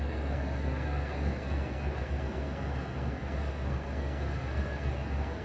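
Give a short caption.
Motor yacht's engines running steadily at cruising speed: an even low drone under a steady rush of wind and water.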